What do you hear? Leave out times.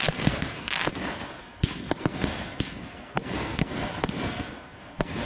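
Fireworks display: shells launching and bursting in quick succession.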